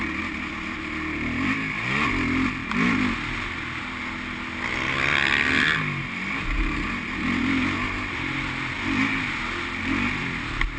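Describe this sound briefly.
Sport ATV engine revving under load as the quad is ridden around a dirt motocross track, its pitch rising and falling again and again through acceleration and corners.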